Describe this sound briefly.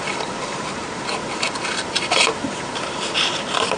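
Small pointed craft scissors making a few quiet snips into a printed die-cut decoupage card layer.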